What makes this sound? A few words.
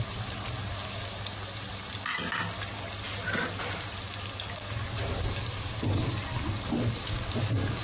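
frying onions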